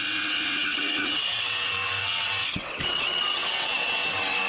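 Grinder running steadily while grinding back metal on the car's steering crossmember to clear room for the steering rack, with a high steady whine. It breaks off briefly about two and a half seconds in, then resumes.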